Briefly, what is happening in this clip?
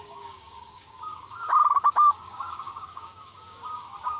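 Zebra dove cooing.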